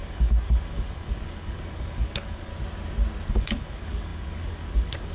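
A few sharp computer mouse clicks, including a quick double click about three and a half seconds in, over a steady low hum of microphone and room noise, with a couple of dull low thumps about half a second in.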